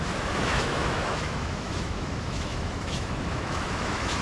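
Wind buffeting the microphone over the steady wash of big surf breaking on a sandy beach.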